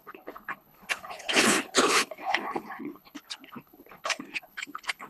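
Close-miked mouth sounds of a person eating: wet chewing and smacking clicks, with two or three short, loud, noisy bursts about one and a half seconds in.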